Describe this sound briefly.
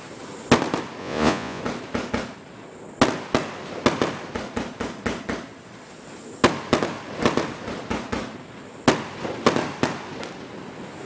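Gemstone Fireworks Skull Crusher, a 100-shot 1.3G compound barrage with 30 mm tubes, firing shot after shot.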